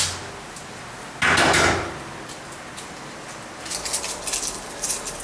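A short, sharp bang about one and a half seconds in, made of a few quick knocks close together, with a single click a little before it and faint scattered clicks near the end.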